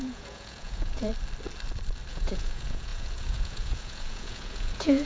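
Chicken yakitori skewers sizzling and crackling on a hot aluminium-alloy multi-griddle over a gas stove. A loud, uneven low rumble runs underneath.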